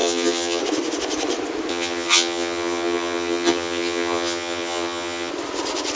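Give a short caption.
Hand saw cutting through a fallen log, a steady scratchy rasp of the blade broken by a few short pauses.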